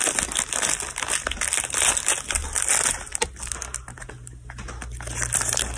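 Paper cookie bag crinkling as it is handled and turned over in the hands, in dense bursts that thin out past the middle.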